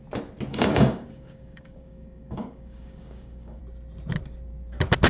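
Knocks and rattles of a homemade Arduino laptop being handled and repositioned, its plastic screen panel on steel brace hinges, ending in a quick cluster of sharp clicks. A faint steady hum runs underneath.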